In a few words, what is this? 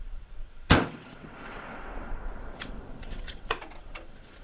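rifle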